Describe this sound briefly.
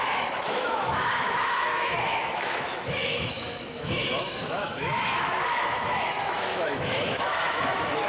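A basketball being dribbled on a hardwood gym floor, with voices talking and calling out around it, all echoing in a large gym.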